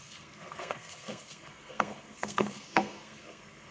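A hand rubbing and squeezing grated coconut with spice powders on a plate: soft, faint scraping, with a few short clicks of fingers against the plate a little past the middle.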